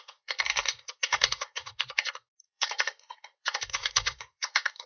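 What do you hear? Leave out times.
Typing on a computer keyboard: quick runs of key clicks in bursts, broken by short pauses.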